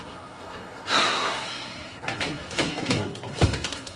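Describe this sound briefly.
A door being opened and shut inside a house.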